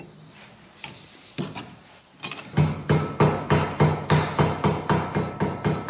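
Hammer blows: a few scattered knocks, then a fast, even run of strikes, about five a second, with a ringing tone under them, that stops abruptly near the end.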